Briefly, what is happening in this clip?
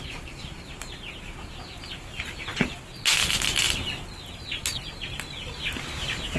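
Chickens calling: a dense stream of quick, high chirps.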